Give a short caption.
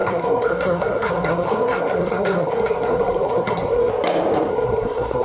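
Chipping hammer knocking slag off a fresh E7018 weld bead on steel.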